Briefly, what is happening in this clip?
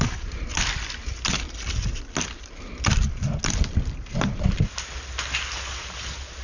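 Hatchet chopping saplings and branches.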